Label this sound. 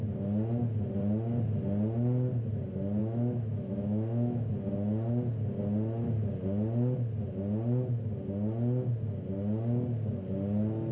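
F1 engine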